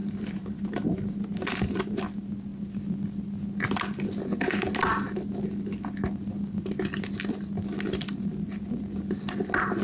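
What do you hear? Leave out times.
Hands crushing and squeezing dry gym chalk balls: irregular gritty crunching and crumbling.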